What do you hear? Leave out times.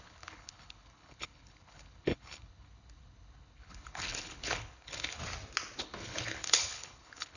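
Hands squeezing and kneading clear slime full of glitter and beads: wet crackling and squishing in three bouts, with quieter pauses between.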